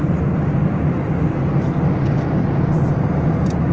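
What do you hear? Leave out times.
Airliner cabin noise in flight: a steady low drone under a broad hiss from the engines and the airflow over the fuselage.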